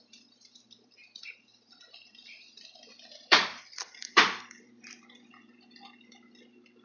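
Two loud knocks about a second apart, amid faint scattered clicking and ticking; after the second knock a faint steady hum sets in.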